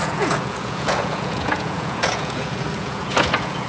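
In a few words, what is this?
tongs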